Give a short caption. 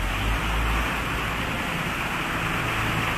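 Flash floodwater from heavy rain rushing down a walled concrete channel: a steady, loud rush of churning water with a low rumble underneath.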